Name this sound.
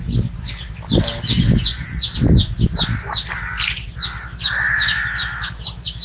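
birds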